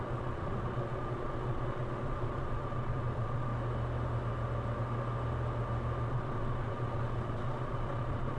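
Steady low hum with hiss and a few faint steady tones above it, unchanging throughout.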